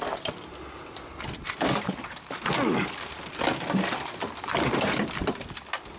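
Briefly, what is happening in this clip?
Irregular metal knocks, clanks and scrapes from the gas tank and its rusted mounting strap being worked loose under a 1982 Toyota Cressida.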